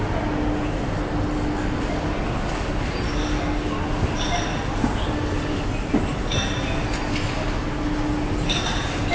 Maribor, Europark - shopping center walk
a short walk through the usual shopping center madness. the narratives of these places is almost the same everwhere, and so are the sounds.
(SD702 DPA4060)